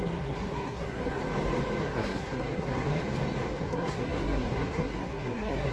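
Steady rumbling background noise with faint, thin whining tones held through it.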